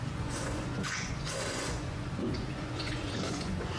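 Slurping and sipping of hot broth and noodles from a self-heating hotpot: a few short wet slurps, the longest about one and a half seconds in.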